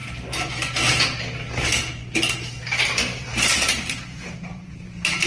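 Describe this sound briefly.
RIDGID closet auger being cranked in a clogged toilet: the cable rattles and clicks inside the auger's tube as it is worked through the trap.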